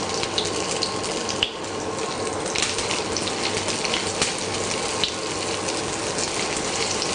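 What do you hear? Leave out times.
Potato patties shallow-frying in hot oil in a nonstick pan: a steady sizzle with scattered small crackles and spits.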